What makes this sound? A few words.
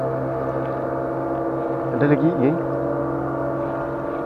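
motor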